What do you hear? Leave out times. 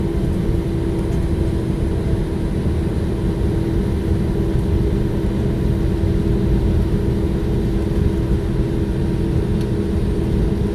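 Cabin noise of an Airbus A319 taxiing with its IAE V2500 jet engines at idle thrust: a steady low rumble with a constant hum, no spool-up.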